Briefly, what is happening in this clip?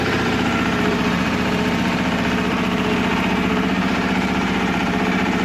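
Goldoni Universal compact tractor's engine running steadily as the tractor drives along a dirt forest track, heard close up from the driver's seat.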